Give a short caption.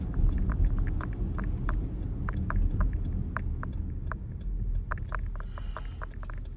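Car cabin road noise on a wet road: a steady low rumble, with raindrops tapping on the windshield and roof as many small irregular ticks.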